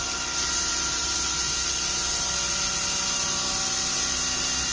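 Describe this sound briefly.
Haas UMC-500SS five-axis CNC mill cutting with a half-inch carbide end mill under flood coolant while it roughs the outside profile of round bar stock. The sound is a steady hiss of spraying coolant and cutting, with faint steady tones from the machine.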